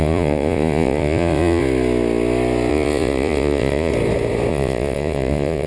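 Dirt bike engine revving hard under load on a steep climb, its pitch swinging up and down over the first couple of seconds and then holding steadier, while the rear wheel spins in loose dirt.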